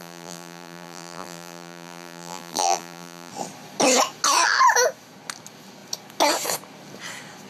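Four short, loud coughs spread over about four seconds; the third is a little longer than the others.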